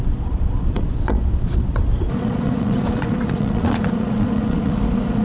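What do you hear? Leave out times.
Light clicks and taps of hand tools and wood being handled on a workbench while a marking gauge is set against a board.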